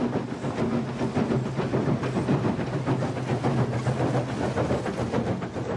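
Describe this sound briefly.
Steam locomotive hauling a freight train, its exhaust chuffing in a quick, even beat.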